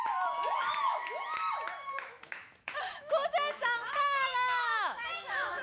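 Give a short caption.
A small group cheering a drinker on with long, drawn-out shouts and clapping.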